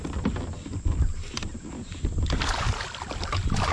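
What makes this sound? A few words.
fish splashing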